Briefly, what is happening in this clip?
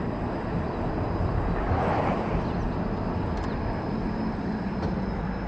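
Lexus IS300 driving slowly, heard from inside the cabin.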